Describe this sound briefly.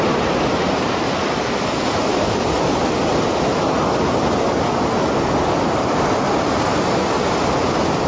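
Surf breaking and washing up a sandy beach, a continuous rushing wash that swells and eases.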